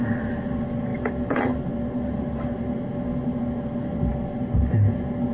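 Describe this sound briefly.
A cat eating wet cat food from a ceramic dish, with faint small ticks of chewing and licking over a steady background hum.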